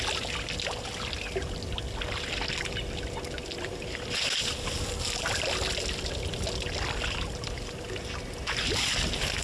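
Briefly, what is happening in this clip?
Outdoor ambience picked up by a fixed wildlife-camera microphone.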